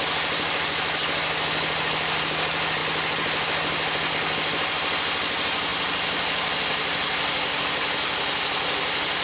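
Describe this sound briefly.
Band sawmill's vertical blade ripping lengthwise through a large log: a steady, dense sawing noise over the constant hum of the mill's drive.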